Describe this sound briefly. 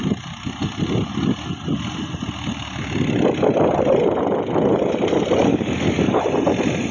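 Massey Ferguson 240 tractor's three-cylinder diesel engine labouring under load as it hauls a heavily loaded trolley through sand, revving up and down in long surges.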